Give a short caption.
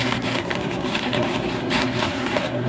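Black plastic courier pouch being pulled open and handled by hand: irregular crinkling and rustling with sharp crackles, over a steady electrical hum.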